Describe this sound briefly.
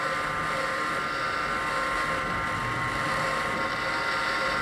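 Tuned two-stroke engine of a Sachs Speedjet RS scooter, fitted with a Stage6 MK2 cylinder and a Yasuni R exhaust, running while riding.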